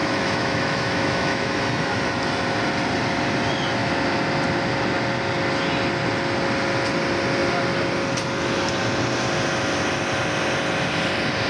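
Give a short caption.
Steady city street noise of motorbike and car traffic.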